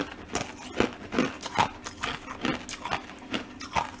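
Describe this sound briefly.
Crunching and chewing of hard, crushed coloured ice, many sharp crunches in quick succession, over a steady low hum.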